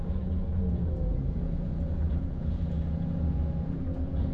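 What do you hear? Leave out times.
Cat 558 forestry machine with a SouthStar 600 processor head at work: a steady diesel engine hum under a whine that rises and falls in pitch.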